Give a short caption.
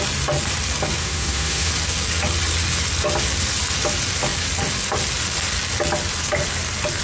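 Chopped onions sizzling in oil in a non-stick wok as they cook down to translucent, stirred with a wooden spoon that gives scattered light taps and scrapes against the pan over a steady hiss.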